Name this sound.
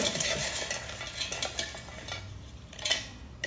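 metal bucket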